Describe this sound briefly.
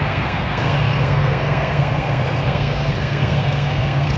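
Airliner engines as a plane passes.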